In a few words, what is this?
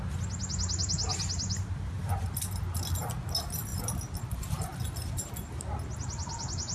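dog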